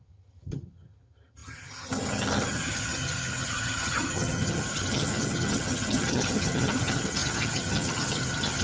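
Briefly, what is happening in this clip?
Faucet water running into a sink and splashing over a Dyson cordless vacuum's washable filter as it is rubbed clean by hand.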